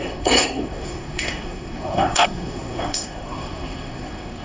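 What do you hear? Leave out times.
Hand-held metal lemon squeezer clicking and clinking as lemon halves are pressed, about six separate sharp metallic clicks.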